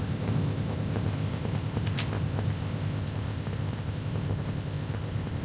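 A steady low hum over faint hiss, with one faint click about two seconds in.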